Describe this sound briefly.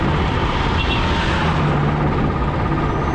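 Motorcycle running at road speed.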